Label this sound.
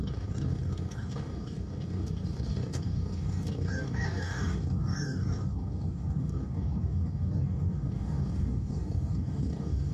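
vehicle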